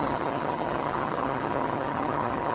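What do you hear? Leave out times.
Steady road and tyre noise inside a moving Toyota Prius, picked up by the dashcam microphone, with a faint steady hum.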